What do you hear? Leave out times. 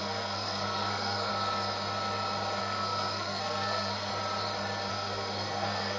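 Small benchtop metal lathe running, its motor and gearing giving a steady whine made of several held tones over a low hum.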